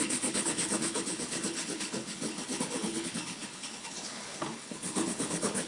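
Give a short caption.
Pencil shading on paper, faint and quick.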